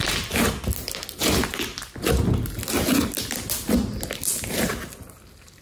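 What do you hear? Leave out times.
Glossy slime mixed with clay being kneaded, squeezed and pulled apart by hand: sticky crackling, popping and squelching.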